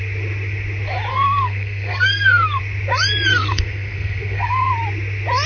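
Newborn kitten mewing: five short, high-pitched mews, each rising then falling, spread over about five seconds and starting about half a second in. A single faint click comes near the middle.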